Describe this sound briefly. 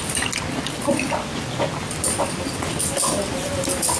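A person biting and chewing slices of soft ripe papaya, with faint mouth sounds and many small clicks throughout.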